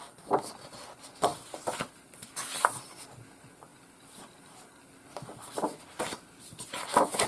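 Sheets of printed cardstock being handled and swapped: scattered soft paper rustles and slides, with a quieter stretch in the middle.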